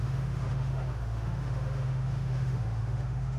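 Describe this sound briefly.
A motorboat's engine running steadily under way with a low drone, over a constant rush of water from the wake.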